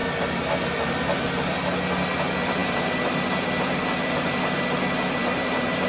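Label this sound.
treadmill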